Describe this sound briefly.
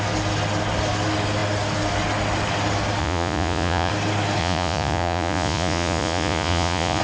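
Super Puma twin-turbine helicopter running on the ground after landing, its main rotor still turning. It makes a steady drone with a constant low hum and a thin high whine.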